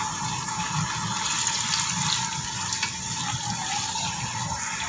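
Chopped green onions frying in oil in a pot, a soft, steady sizzling hiss.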